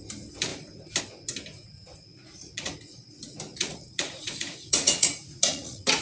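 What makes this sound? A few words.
dishes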